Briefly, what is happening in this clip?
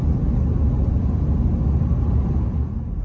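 Pickup truck driving at road speed, heard from inside the cab: a steady low rumble of engine and tyres.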